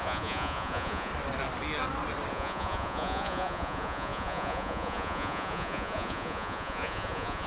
Pº del Prado, Madrid, small illegal street market
World Listening Day, WLD